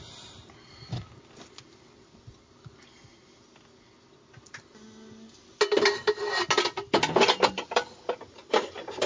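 New engine oil pouring from a plastic jug into the filler of a Perkins 4-236 diesel. The pour is quiet at first, then from about five and a half seconds in it turns to loud, irregular glugging as air gulps back into the jug.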